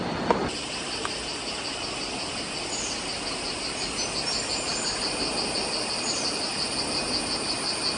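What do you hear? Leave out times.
Forest ambience.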